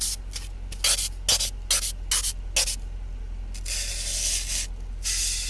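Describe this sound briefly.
Dry floral foam being handled and poked with uncooked spaghetti sticks: a string of short, crunchy, hissing scrapes over a steady low hum.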